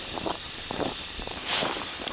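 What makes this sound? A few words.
footsteps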